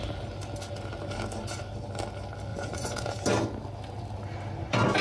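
Metal cooking pans and utensils knocking together: one sharp knock about three and a half seconds in, then a quick double clatter near the end, over a low steady hum.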